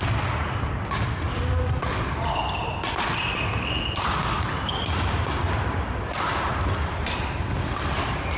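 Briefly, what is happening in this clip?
Badminton rally on a hardwood gym court: sharp racket strikes on the shuttlecock at irregular spacing, sneakers squeaking and feet thudding on the floor, echoing in the large hall, with faint voices in the background.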